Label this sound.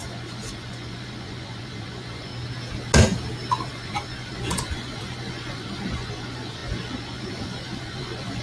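clicks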